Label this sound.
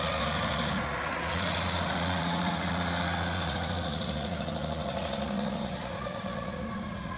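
siren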